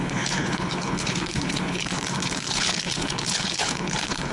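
Foil wrapper of a 2012 Topps football card pack crinkling as it is pulled open by hand: light rustling at first, then a dense crackle from about two seconds in.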